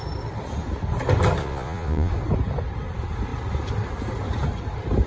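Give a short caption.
Waste Management garbage truck's diesel engine running steadily while its automated arm lifts a wheeled trash cart, tips it into the hopper and sets it back down, with several sharp knocks as the cart bangs and is shaken empty.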